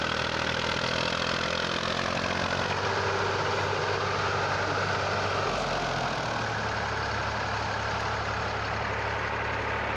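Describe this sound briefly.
IMT 539 tractor's three-cylinder diesel engine running steadily.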